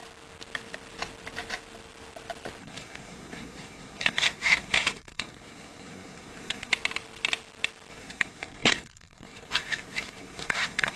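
Glock 19 pistol being reassembled by hand: scattered clicks, scrapes and rattles as the slide is worked back onto the polymer frame, in short clusters, with one sharp click about eight and a half seconds in.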